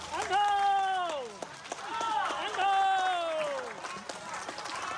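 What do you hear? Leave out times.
Audience clapping after a string orchestra's performance, with three or four long shouts of cheering from the crowd, each sliding down in pitch.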